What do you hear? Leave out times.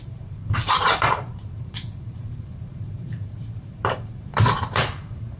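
Small clicks, taps and short scrapes of an Xray X12 rear pod's carbon and aluminium parts being handled and set down on a board, with a hex driver turning small aluminium screws in loosely.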